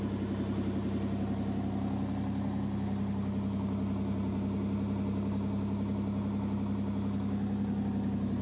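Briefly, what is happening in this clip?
Ford pickup's 2.9-litre V6 idling steadily, just after a cold start.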